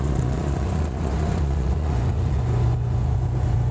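Yamaha Rhino side-by-side's engine running steadily as it drives over snow, heard from on board.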